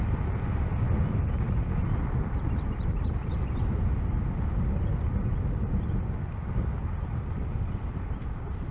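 Low, steady wind rumble on the microphone from riding a YUME X7 electric scooter along a road, easing a little near the end.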